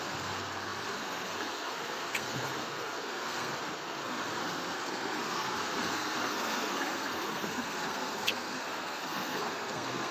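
Floodwater from the overflowing Masamba River rushing fast through a street, a steady rushing noise, with two brief clicks about two and a half and eight and a half seconds in.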